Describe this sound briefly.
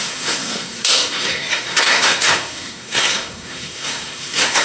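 Nylon zip ties being ratcheted tight around a PC's 24-pin power supply cable while the cables are handled.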